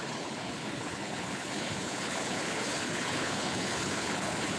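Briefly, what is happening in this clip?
Pacific Ocean surf breaking and washing up a sandy beach.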